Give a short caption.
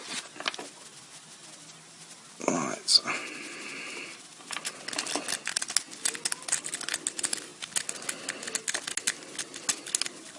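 A Bogota rake being worked in a five-pin brass lock cylinder.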